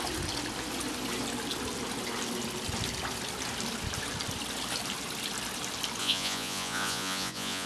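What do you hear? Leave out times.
Water trickling steadily from a small tiered garden fountain, spilling from bowl to bowl into a pond.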